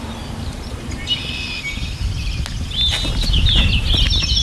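Outdoor ambience: small birds chirping in short bursts over a low rumble, with one faint sharp click about two and a half seconds in. The sound cuts off abruptly at the end.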